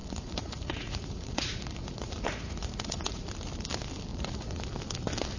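Steady faint static hiss and hum, broken by scattered sharp crackles and pops; the loudest pop comes about two seconds in, another near the end.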